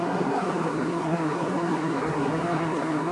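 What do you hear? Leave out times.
Car engine and road noise heard from inside the cabin while driving, a steady hum with a few faint clicks.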